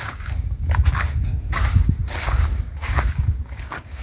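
Footsteps of a person walking over dry soil and dead grass, about two steps a second, over a low rumble.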